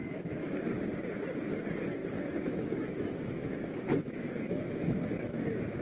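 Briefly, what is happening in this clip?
Indistinct chatter of people close by over a steady noisy background.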